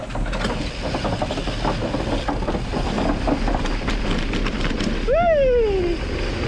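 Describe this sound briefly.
Mountain bike riding down a rough dirt trail: wind buffeting the microphone over a steady rumble, with scattered clicks and rattles from the bike over bumps.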